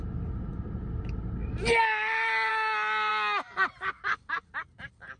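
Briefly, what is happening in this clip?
Low steady rumble inside a car cabin.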